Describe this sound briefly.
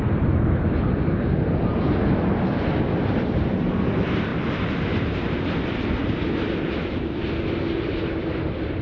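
Jet airliner's engines, a continuous heavy rumble.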